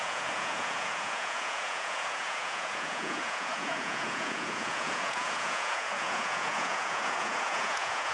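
Ocean surf breaking on a sandy beach, a steady rushing wash that swells a little louder near the end.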